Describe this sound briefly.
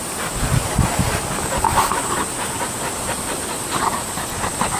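Dog panting softly, with a few light rustles and scuffles in the grass.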